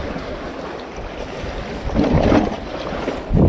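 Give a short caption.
Wind buffeting the microphone over a steady wash of noise.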